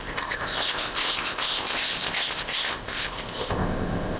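Yen banknotes being counted by hand: a quick run of crisp paper flicks and rustles that dies down after about three seconds.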